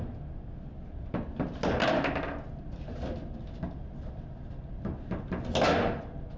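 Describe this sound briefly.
Foosball table in play: a steady patter of clacks and knocks as the hard ball is struck by the figures and the rods are worked, broken by about five much louder sharp cracks of hard shots and impacts.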